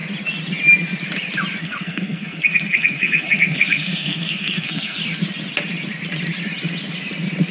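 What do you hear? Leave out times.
Wood fire crackling, with scattered sharp pops.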